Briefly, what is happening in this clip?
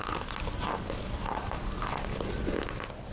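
Close-mic biting and chewing of a stick of white chalk: a dense run of sharp crunches and snaps, with chewing between bites.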